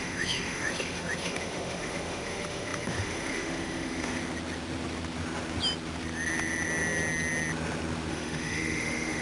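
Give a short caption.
Bird calls in open country.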